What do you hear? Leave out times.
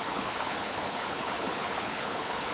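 Water running in a steady, even rush, the sound of a thin stream of liquid pouring and splashing.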